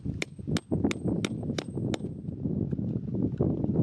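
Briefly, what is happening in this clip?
A hand digging tool chipping into wet, stony ground around a crystal.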